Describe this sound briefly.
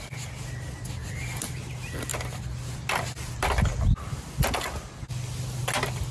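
Dry twigs being snapped and laid into a thin stainless-steel fire pit: a run of sharp, irregular snaps and clicks, with a couple of denser crackling handfuls, over a steady low hum.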